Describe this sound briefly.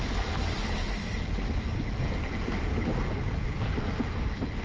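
Wind buffeting the microphone of a camera riding on a moving bicycle, over the rumble and rattle of its tyres on gravel and a leaf-covered dirt trail.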